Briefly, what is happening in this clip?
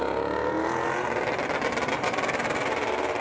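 Yamaha YZR-M1 MotoGP bike's inline-four engine revving hard, its pitch swinging up and down.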